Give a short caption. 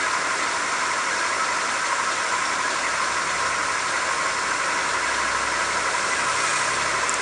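Steady hissing background noise.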